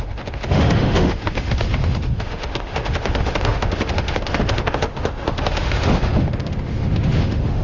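Wind rushing over the microphone under an open parachute, with fabric flapping and crackling rapidly in the airflow from about a second in until near the end.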